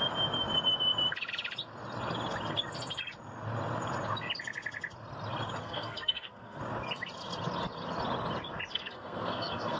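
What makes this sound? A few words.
bird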